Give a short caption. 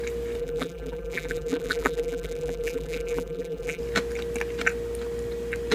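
A person chewing and biting a soft white-bread sandwich, with scattered wet mouth clicks and smacks. Under it runs a steady, faint, high hum.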